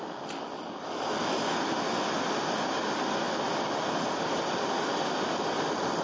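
Gas torch flame hissing steadily, growing louder about a second in; it is heating a screw held with Loctite threadlocker to soften and burn the threadlocker so the screw can be undone.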